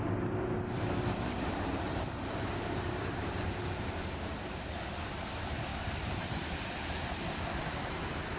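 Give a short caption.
Heavy-haul tractor-trailer loaded with a railway car, its diesel engine running as it crawls past, with a steady hiss of tyres on the wet road.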